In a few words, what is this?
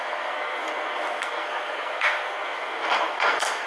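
pry tool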